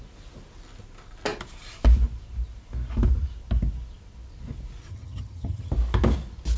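Handling noise of a plastic cordless handheld vacuum cleaner being lifted and set down on a table: a few light knocks and low thumps, the loudest about two seconds in. The vacuum's motor is not running.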